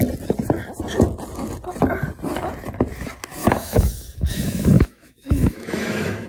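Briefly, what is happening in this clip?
A cardboard toy box with a clear plastic window being handled and turned over by hand: irregular crinkles, taps and clicks of plastic and cardboard.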